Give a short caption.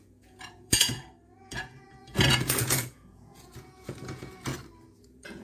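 Dishes clinking and clattering as plates are handled in a plastic dish rack: a series of separate knocks, over a low steady hum.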